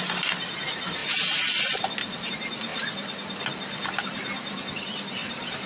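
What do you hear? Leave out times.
Light clicks and knocks of bolts, nuts and tools being handled as wooden seat slats are bolted to a cast iron bench frame, with three short harsh noise bursts.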